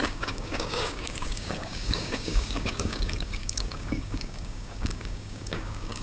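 Close-up chewing of sushi rolls, with many short wet mouth clicks and smacks. Near the end a tempura-fried roll is bitten into.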